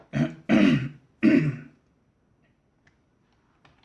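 A person clearing their throat, three loud bursts in the first two seconds, followed by a few faint clicks.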